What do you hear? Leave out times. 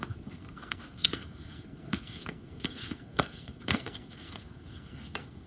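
A deck of oracle cards being shuffled by hand, packets of cards dropped from one hand onto the pack in the other: soft, irregular flicks and clicks of card on card, with a few sharper snaps.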